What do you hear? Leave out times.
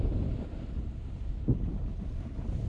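Wind buffeting a GoPro camera's microphone while riding downhill on a snowboard, a steady low rumble.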